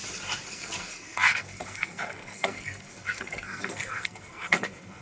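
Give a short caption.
Wooden spatula stirring and scraping a thick chana dal halwa mixture in a nonstick pan, with frequent irregular scrapes and taps against the pan, kept going so the dal does not stick to the bottom. A low steady hum runs underneath.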